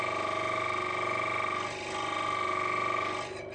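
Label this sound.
scroll saw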